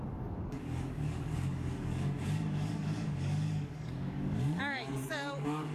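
A motor vehicle's engine running close by, steady at first and then rising in pitch about five seconds in, with a brief voice over it.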